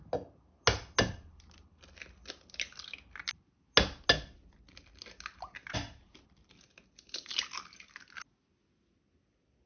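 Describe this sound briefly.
Eggs being cracked one after another into a ceramic mixing bowl.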